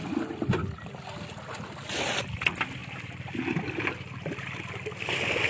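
Muddy water splashing and sloshing as a metal bucket is scooped through a shallow pool and emptied, with a rush of water pouring out near the end.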